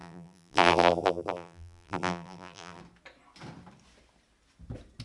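Hard bar equipment being rummaged through under a counter: a sudden loud clatter about half a second in, then scattered knocks and clinks as items are moved about.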